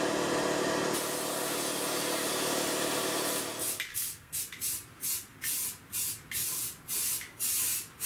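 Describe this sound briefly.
Harbor Freight sandblast cabinet in use.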